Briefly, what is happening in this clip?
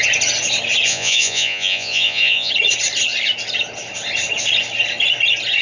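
Budgerigars chirping and chattering continuously, many short calls overlapping.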